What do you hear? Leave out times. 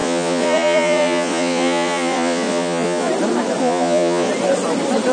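Trevi Fountain's cascading water, a steady rushing hiss, under the chatter of a crowd.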